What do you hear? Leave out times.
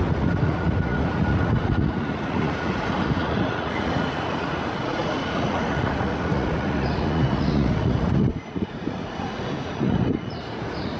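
Jet engines of a Ryanair Boeing 737-800 (CFM56-7B turbofans) running at taxi power, a steady loud roar with a faint high whine.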